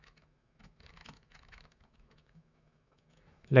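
Computer keyboard typing: a quick run of faint keystrokes that stops about two and a half seconds in.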